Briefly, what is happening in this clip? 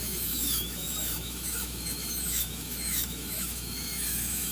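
High-speed dental handpiece whining steadily as its bur cuts a class 1 cavity in a tooth. Its pitch dips briefly several times as the bur is pressed in with short intermittent strokes, with a few sharp clicks between them.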